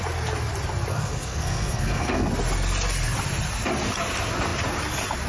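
Heavy diesel earthmoving machinery running steadily with a low drone. Two sharp knocks about a second and a half apart stand out near the middle.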